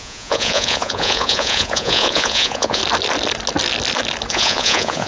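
Frozen, dry snow crunching and crackling in irregular, quiet crunches, starting about half a second in.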